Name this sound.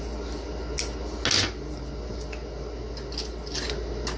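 scissors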